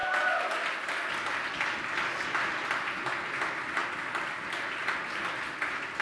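Audience applause: many people clapping steadily in a large hall, easing off slightly near the end.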